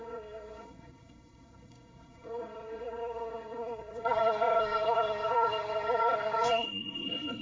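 Train horn sounding from on board the moving train: a short blast of about a second, then a long blast of about four seconds that gets louder partway through. A steady high-pitched beep follows near the end.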